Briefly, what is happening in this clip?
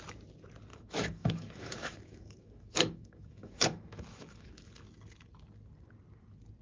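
Glossy slime mixed with clay being pressed, stretched and poked by hand: irregular sharp pops and clicks as the slime sticks, lets go and traps air.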